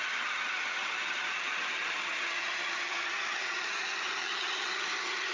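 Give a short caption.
Stand-mounted electric diamond core drill running steadily as its core bit bores into the water tank's wall, cooled with water: a constant motor whine with one steady tone over a grinding hiss.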